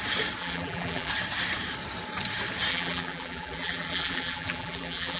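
Steady drone of an engine running on a small wooden fishing boat, with water splashing against the hull every second or so.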